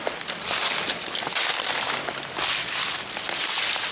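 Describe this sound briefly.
Footsteps crunching through dry fallen leaves, the leaf litter rustling and crackling in irregular bursts.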